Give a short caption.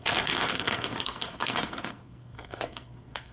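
Thick plastic ration pouches and bags crinkling and rustling in irregular bursts as a main-course tray is slid into its flameless ration heater bag.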